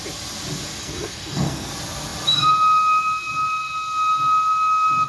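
Steam locomotive AWE 22907, a 2-8-2, hissing steam as it moves off. About two and a half seconds in it sounds its steam whistle in one steady blast of nearly three seconds, which cuts off sharply near the end.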